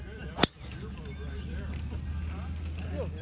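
A golf driver striking a teed ball: one sharp crack about half a second in. Faint voices and a low steady hum go on around it.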